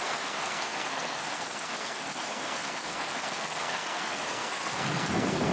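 Heavy rain pouring down steadily, with a low rumble of thunder coming in about five seconds in.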